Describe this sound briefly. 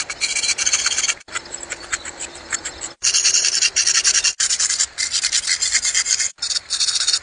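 Rapid scratching and rubbing strokes of a hand drawing on a rough concrete road surface, broken by several brief gaps.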